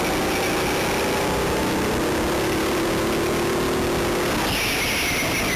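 Onboard sound of an indoor rental go-kart's engine running hard, loud and constant, its pitch climbing from about one and a half seconds in as the kart accelerates. Other karts' engines run close by.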